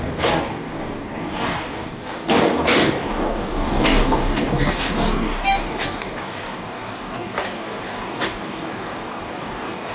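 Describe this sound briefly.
Lift car sliding doors and door operator of a 1997 Thyssen traction lift running, with a low hum from the lift.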